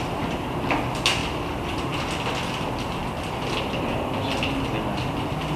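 Room tone of a small room, a steady low hum and hiss, with a few soft clicks, two of them close together just after a second in and fainter ones later.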